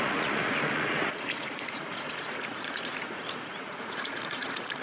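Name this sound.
knife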